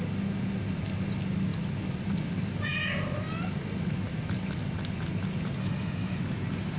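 Cat lapping water from a plastic bowl: faint wet clicks, with a cat meowing once, briefly, about three seconds in. A steady low hum runs underneath.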